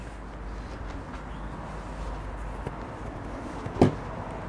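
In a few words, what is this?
golf swing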